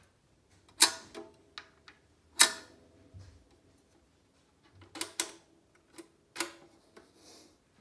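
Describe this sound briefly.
Handling of a portable car record player and its packing.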